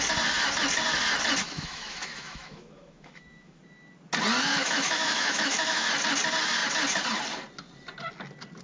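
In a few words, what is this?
starter motor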